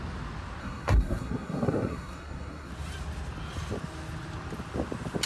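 A car door of a 2016 Nissan Rogue shut from inside with one heavy thump about a second in, followed by a few softer knocks and rustling.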